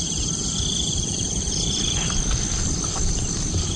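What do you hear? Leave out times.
Insects trilling steadily.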